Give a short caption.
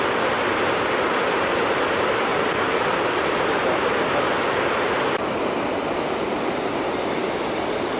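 Steady rush of river water flowing over a stony riverbed, its tone shifting abruptly a few times between takes.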